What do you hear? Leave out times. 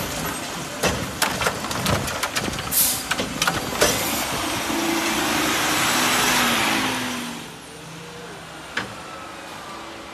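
Diesel Mack LR garbage truck running while its Heil Curotto-Can arm lifts and dumps wheeled plastic trash carts, with repeated sharp bangs and knocks as the carts are shaken out and set down.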